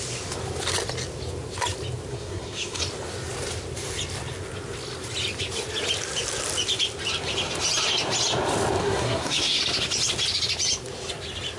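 Split wooden sticks knocked into place on top of an upright split-log fire (Swedish torch), three sharp clicks. Then repeated hard blowing on the embers to bring the kindling to flame, rushing puffs of air that grow louder about seven seconds in.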